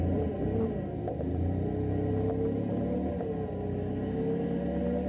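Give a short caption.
Forklift engine running under load, with a whine that rises and falls as the hydraulic control levers are worked.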